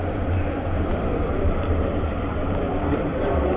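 Storm-driven sea water surging into the street, heard as a steady loud rush with a heavy, uneven low rumble.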